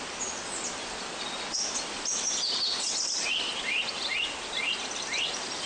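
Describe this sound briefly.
Many small birds chirping and calling, short quick notes overlapping in bursts, over a steady faint background hiss.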